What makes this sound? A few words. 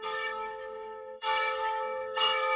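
bell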